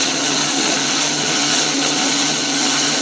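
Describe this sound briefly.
MIG (GMAW) welder running a short-circuit-transfer arc on 14-gauge steel.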